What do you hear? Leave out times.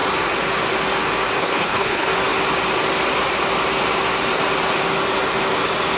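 Electric nail file with a coarse sanding band running at a steady high speed with an even hum, sanding gel colour off a fingernail. Underneath it runs the steady rush of a nail dust collector's fan.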